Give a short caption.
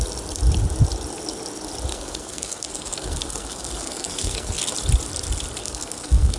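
Garden hose spray nozzle spraying water hard against an RV compartment door and its seal, a steady hissing splatter in a water test of the newly replaced seal.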